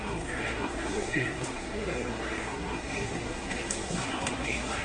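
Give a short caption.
JR West 221 series electric train running, heard from inside the front car: the traction motor and gear whine climbs slowly in pitch as the train accelerates, over a steady rumble of wheels on rail.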